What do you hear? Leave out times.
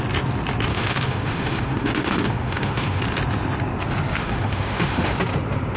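Plastic MRE ration packaging crinkling and rustling in the hands as a small packet is torn open and handled, with scattered sharper crackles.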